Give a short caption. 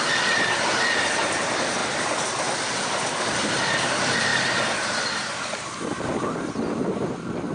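MTR East Rail line electric multiple-unit train passing close at speed.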